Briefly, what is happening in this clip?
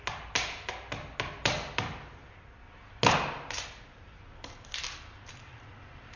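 Sledgehammer head knocking on a cracked Sony Xperia Z smartphone lying on concrete.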